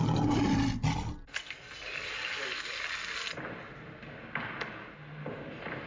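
A loud roar for about the first second and a half. After it, a steady hiss runs until about three and a half seconds in, then quieter background sound with a few faint clicks.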